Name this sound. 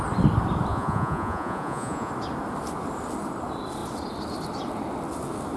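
birds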